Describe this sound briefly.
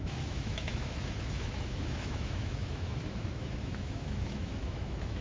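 Steady outdoor hiss.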